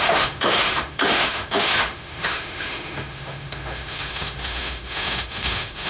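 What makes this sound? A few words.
paint roller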